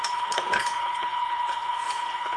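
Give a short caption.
The RCA Victor 1-X-51 tube radio's speaker sounds a steady test tone over hiss: the signal generator's modulated IF signal coming through while the IF cans are being aligned.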